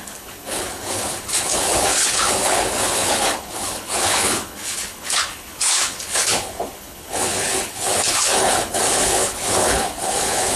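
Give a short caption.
A scratch stock scraping a channel along the boat's wooden gunwale, pushed back and forth in irregular strokes that cut and lift shavings.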